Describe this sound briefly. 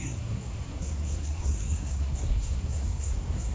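Field-edge ambience.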